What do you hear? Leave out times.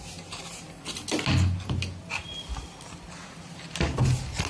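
Hands handling a refrigerator thermostat and its sensing tube while fitting them: scattered knocks, taps and light clatter at irregular intervals.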